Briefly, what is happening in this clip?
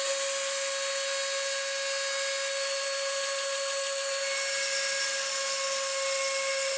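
Rotary-tool spindle of a Shapeoko 2 CNC router running with a steady high-pitched whine as its fine engraving bit cuts letters into soft wood.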